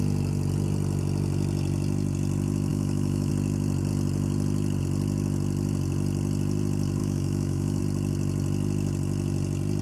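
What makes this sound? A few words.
motorcycle exhaust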